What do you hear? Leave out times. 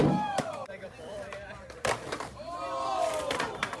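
Skateboard rolling and clattering.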